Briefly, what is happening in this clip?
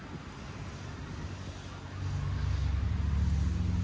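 Street traffic rumble.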